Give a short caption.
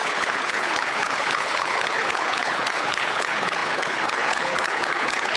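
Long, steady applause from many people clapping their hands.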